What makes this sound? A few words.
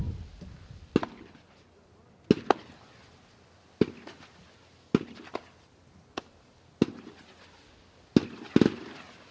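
firework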